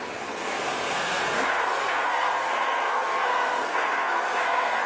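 South West Trains Siemens Desiro electric multiple unit passing non-stop through a station at speed, getting louder about a second in as it draws near. A steady electric whine sits over the rush of its wheels on the rails.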